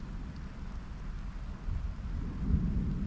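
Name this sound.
thunder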